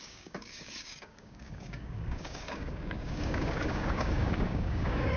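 Mountain bike setting off down a dirt trail: a few clicks and rattles at first, then rumbling wind noise on the microphone and tyre noise that grow steadily louder as the bike picks up speed.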